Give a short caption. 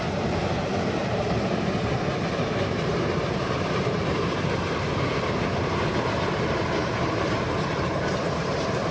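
Biomass sawdust burner firing at full flame, giving a loud, steady rushing noise.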